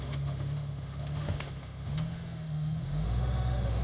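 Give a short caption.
Lifted Jeep's engine running at low revs with repeated throttle swells as it crawls over boulders in a rocky washout, with a few sharp knocks.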